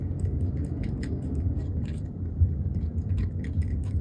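Pen writing by hand on planner paper: faint, irregular scratches and ticks of the strokes.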